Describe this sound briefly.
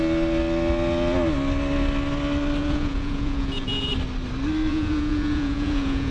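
Bajaj Pulsar NS200's single-cylinder engine running under way on the road, heard from the rider's seat.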